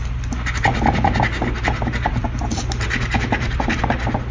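Scratch-off lottery ticket being scratched, with quick, repeated short scraping strokes.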